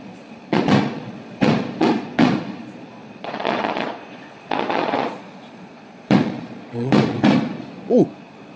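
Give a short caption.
Aerial fireworks bursting.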